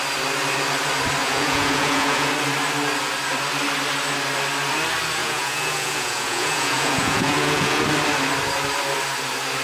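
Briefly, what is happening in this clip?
H-frame quadcopter's four DT700 brushless motors and propellers whirring in hover, the pitch wavering up and down as the throttle is worked.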